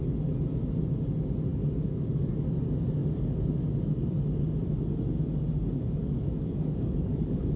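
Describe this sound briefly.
Steady in-flight cabin noise of an Airbus A321neo with CFM LEAP-1A engines: a constant low rumble of airflow and engines, heard from a window seat.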